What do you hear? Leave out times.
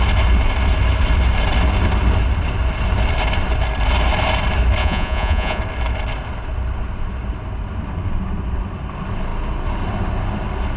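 Motorcycle on the move.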